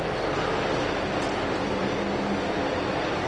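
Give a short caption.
TOS OHO 50 gear shaper running: a loud, steady mechanical noise of its gearing and drive, with a low hum underneath.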